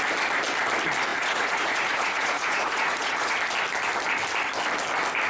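Steady applause from an audience, many hands clapping at once.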